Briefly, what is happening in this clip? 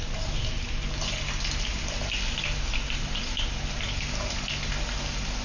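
Salted bitter gourd slices deep-frying in hot oil in a pan.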